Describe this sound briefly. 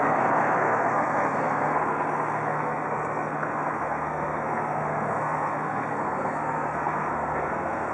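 Road traffic passing.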